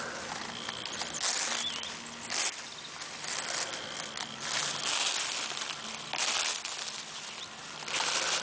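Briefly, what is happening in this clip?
Olive tree branches and leaves rustling in about five short bursts as they are shaken and stripped by hand during the olive harvest.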